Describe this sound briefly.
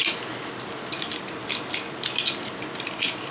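Plastic parts of a MakeToys Visualizers transforming figure clicking and clacking as they are handled, rotated and pegged together, with scattered sharp clicks.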